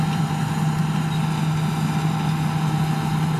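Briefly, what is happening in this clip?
John Deere T660 Hillmaster combine harvester running under load while harvesting barley: a steady, even engine drone with a thin steady whine above it.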